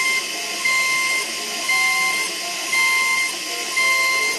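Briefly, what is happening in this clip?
CNC router spindle whining steadily as the bit carves a wooden door panel.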